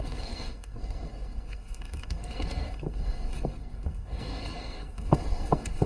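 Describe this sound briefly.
Parts being handled by hand.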